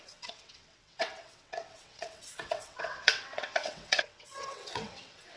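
Wooden spoon scraping and knocking thick paste out of a steel mixer-grinder jar into a steel pressure cooker: a string of faint, irregular clicks and knocks, a few with a brief metallic ring.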